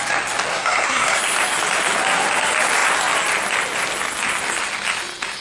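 Mini electric rotary drill with a grinding-stone bit running against a block of wooden sticks: a steady, rough grinding noise.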